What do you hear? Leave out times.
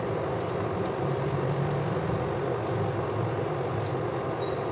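Steady room hiss with a few faint sharp clicks as a kitchen knife slices onion held in the hand over a bowl.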